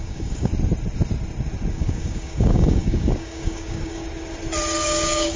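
VL10u electric locomotive approaching with a maintenance train, its wheel rumble and a steady hum growing louder. It sounds its horn twice: a short blast about four and a half seconds in, and a second starting about a second later.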